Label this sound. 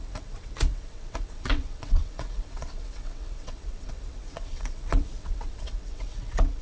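trading cards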